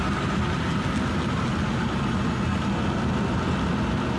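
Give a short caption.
N scale model trains running.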